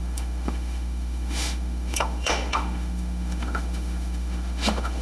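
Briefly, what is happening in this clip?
A handful of short clicks and knocks from hands and a tool working a serpentine belt off its pulleys, with the engine off.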